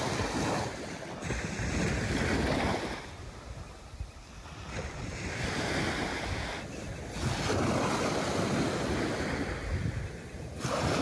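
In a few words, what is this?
ocean waves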